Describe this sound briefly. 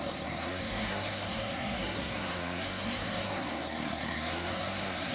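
Backpack brush cutter's small engine driving a rotary tiller head through a flexible shaft as the tines dig soil. The engine runs steadily, its pitch wavering up and down in stretches.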